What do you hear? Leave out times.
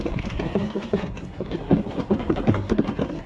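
Conch shells and live octopus tipped out of a plastic bucket onto wet rocks: a run of many quick clattering knocks as the shells tumble against each other and the stones, with a wet splattering.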